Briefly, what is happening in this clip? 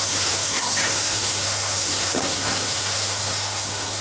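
Tomato-onion masala sizzling in oil in a kadai, with a spatula scraping against the pan several times as it is stirred. The masala has just had chilli powder added and is being sautéed briefly in the oil.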